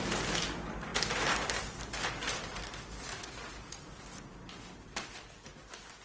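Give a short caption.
Rustling and crackling of a large sheet of paper being lifted and handled, with scattered short clicks.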